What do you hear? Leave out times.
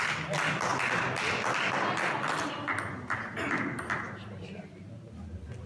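Table tennis ball clicking back and forth between bats and table in rallies, each hit a sharp, short tock in a reverberant hall.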